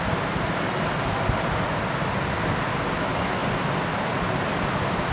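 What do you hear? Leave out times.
Steady, even rushing noise of a running fan, unchanging throughout.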